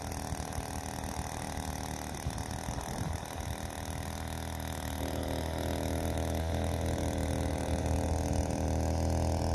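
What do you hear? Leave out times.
Earthquake MC43 cultivator's 43cc two-stroke Viper engine running while its tines work the soil, the engine note shifting and the loudness dipping and swelling as the load changes. The engine runs slower than expected, which the owner thinks may be only about a quarter throttle.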